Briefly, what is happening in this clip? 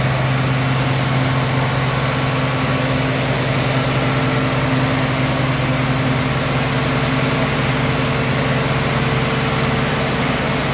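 Cummins diesel engine of a 1000 kW mobile generator set running steadily after startup: a loud, even, low drone.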